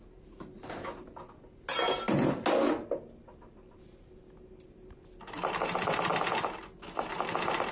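A few sharp snips of scissors trimming thread, then a Janome 813 sewing machine stitching in two short runs of rapid, even needle strokes, each about a second long, as the hoop is guided for freehand embroidery.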